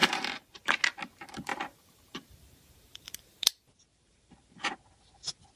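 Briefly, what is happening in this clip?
Hands handling a plastic surprise-egg capsule and small plastic toy pieces.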